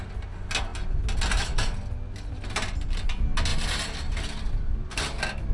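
Wire grill grate clattering and clinking against the metal body of a folding fire pit as it is packed inside: a series of irregular sharp metallic rattles and knocks.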